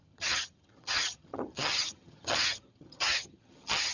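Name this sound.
bark scraper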